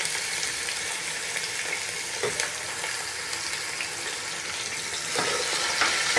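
Freshly added sliced onions sizzling in hot oil with whole spices, at the start of being fried brown. A wooden spatula scrapes and stirs them now and then, more often in the last few seconds.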